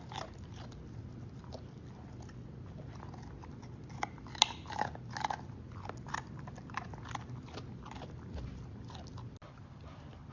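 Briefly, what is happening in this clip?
Yellow Labrador Retriever puppy crunching on a raw carrot.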